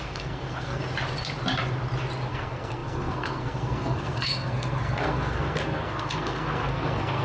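Eating sounds: faint, scattered clicks and taps from chopsticks and noodles, and from handling a sauce bottle, over a low steady hum.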